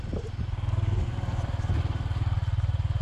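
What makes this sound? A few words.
motorcycle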